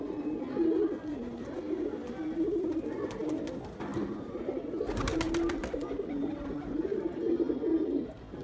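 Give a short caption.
Domestic pigeons cooing almost without a break in low, rolling coos, the sound of a male puffed up and driving at another pigeon.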